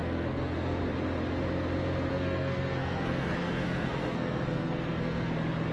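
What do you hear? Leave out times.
Motorcycle engine running at road speed, heard from the rider's position with wind rushing past.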